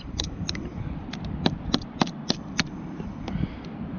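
Bushcraft knife blade striking a dead log, knocking off small branch stubs: a string of sharp knocks, about three a second, with a short gap about a second in and thinning out near the end.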